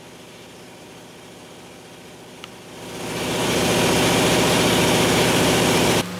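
A steady motor hum, then a loud machine noise that rises over about a second, runs steadily for about three seconds and cuts off suddenly, leaving a lower steady hum and a couple of short hisses near the end.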